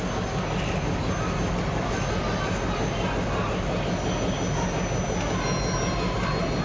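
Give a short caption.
EMD FP7 diesel locomotive running with a steady low engine rumble as it slowly pulls a passenger train.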